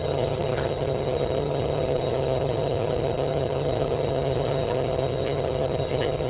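Internal sampling pump of a Lighthouse Handheld 3016 particle counter running with a steady hum and a faint high whine, drawing room air through its probe during a one-minute count. Faint ticks sound over it, with a sharper click just before the end. The pump cuts off suddenly at the end as the sample finishes.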